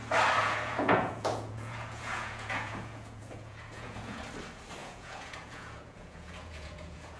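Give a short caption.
Metal baking trays knocking and scraping as they are slid into a bakery deck oven with a long peel.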